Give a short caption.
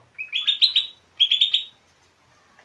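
Small songbirds in an aviary chirping.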